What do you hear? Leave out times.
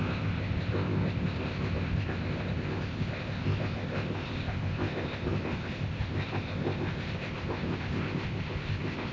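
Heavy rain falling steadily, a continuous even hiss.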